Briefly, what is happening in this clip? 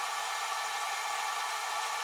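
Square file rasping across a steel strip held in a vise, cutting graduation marks.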